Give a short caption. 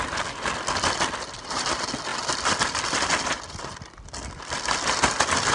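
Plastic bag of Senko soft-plastic stick worms crinkling and rustling as it is opened, tipped up and shaken out, the worms spilling onto a pile.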